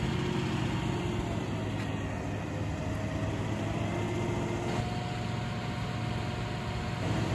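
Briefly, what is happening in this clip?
Boom truck's engine running steadily, powering the Giuffre crane's hydraulics as it hoists a load.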